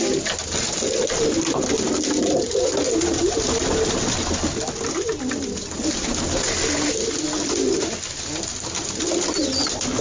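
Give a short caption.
A flock of domestic pigeons cooing continuously, many overlapping calls at once.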